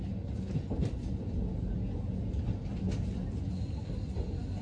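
Local diesel railcar running along the line, heard from inside the carriage: a steady low rumble of engine and wheels, with a few sharp clicks from the rail joints.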